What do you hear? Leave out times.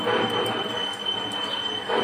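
Loudspeaker sound from a neighbouring puja, with a steady high whine running through it.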